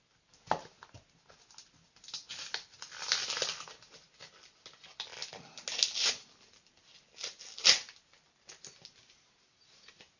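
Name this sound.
packaging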